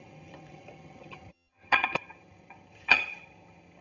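Two sharp clinks about a second apart: a glass bowl knocking against a plate as a set fruit dessert is turned out of it upside down.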